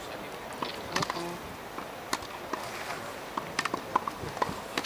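Scattered sharp clicks and knocks at irregular intervals, several in quick pairs in the second half, over a steady background hum.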